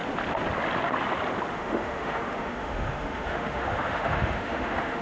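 Tyres of hand-cranked all-terrain quad handbikes rolling over a dirt and gravel track, with a few light clicks from the bikes, and low buffets of wind on the microphone in the second half.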